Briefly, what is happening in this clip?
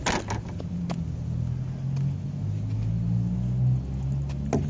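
Several sharp knocks.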